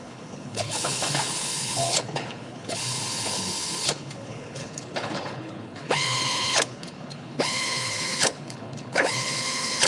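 A powered nut runner tightening bolts in six short runs. Each run is a steady whine; the later ones rise in pitch at the start and fall away at the end, and several end in a short sharp click.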